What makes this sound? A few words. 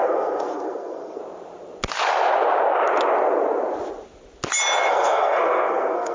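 revolver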